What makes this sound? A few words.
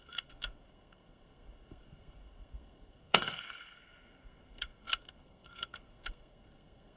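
rifle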